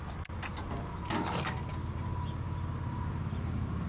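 Latch of a truck-bed tool box door clicking once, sharply, as its paddle handle is worked, then a dull knock near the end, over a steady low rumble.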